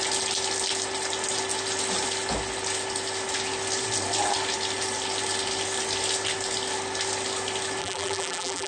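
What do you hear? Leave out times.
Water running from a hose and splashing over a person's body and onto the ground, with a steady hum underneath.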